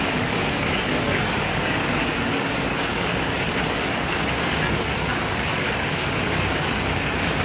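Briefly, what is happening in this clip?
Heavy tropical rain pouring steadily onto wet pavement and puddles, a dense, even hiss with no let-up.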